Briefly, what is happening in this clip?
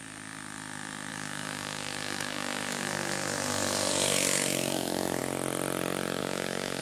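Heavy vehicle engines on a steep mountain road.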